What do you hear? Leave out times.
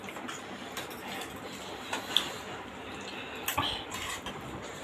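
Metal spoons clinking and scraping against steel bowls and plates while chutney is scooped onto momos.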